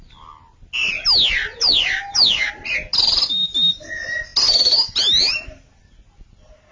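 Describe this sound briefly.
Asian pied starling (pied myna) singing loudly and at length: fast strings of sharp whistles sweeping up and down, mixed with harsh chattering notes. It sings in long runs broken by two short pauses.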